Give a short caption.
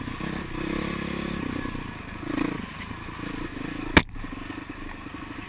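Dirt bike engine revving up and easing off again and again with the throttle while riding a tight trail, with rattling from the bike.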